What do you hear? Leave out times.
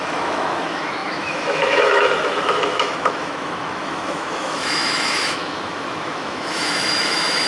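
Cordless drill-driver running in bursts while fastening wooden shingle panels.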